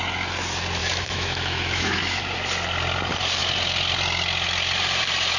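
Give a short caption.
Swaraj 477 diesel tractor engine working with a loaded sugarcane trailer, running steadily with its pitch slowly rising and falling as the revs change.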